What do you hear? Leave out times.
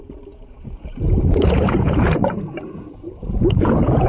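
Scuba regulator exhaust bubbles heard underwater.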